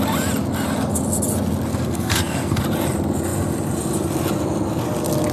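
Electric motor and drivetrain of a small RC crawler truck whirring as it climbs over loose dirt, with its tyres scraping and crunching on the soil.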